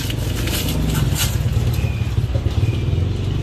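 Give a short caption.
Scissors snipping twine and plastic wrapping, with plastic sheeting crinkling and rustling now and then, over a steady low rumble.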